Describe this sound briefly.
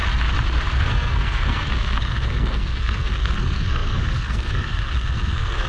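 Mountain bike riding a gravel desert trail, heard through a handlebar-mounted GoPro Hero 8: wind buffets the microphone with a constant low rumble, and the tyres crunch and rattle over the dirt and stones.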